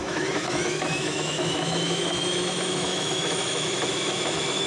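Countertop blender switched on: its motor whine rises as it spins up over the first couple of seconds, then runs steadily. A few knocks come early as it churns a jar of solid food: bacon, eggs, red cabbage, candy and herring.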